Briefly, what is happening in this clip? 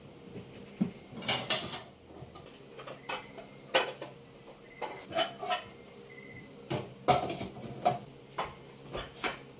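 Plates, bowls and cutlery clinking and clattering irregularly as dishes are washed by hand at a kitchen sink.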